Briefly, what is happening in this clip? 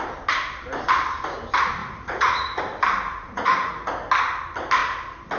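Table tennis rallies.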